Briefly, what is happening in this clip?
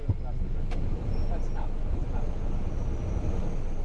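Cockpit noise of a Cessna Citation V rolling down the runway: a steady, loud low rumble from its twin turbofan engines and the ground roll, with a thin, steady high whine above it.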